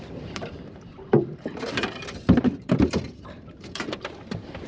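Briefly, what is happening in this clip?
Irregular knocks and clatter of gear being handled in a small aluminium fishing boat, a few sharper bumps among them.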